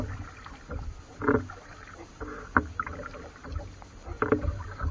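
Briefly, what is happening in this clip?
Kayak being paddled.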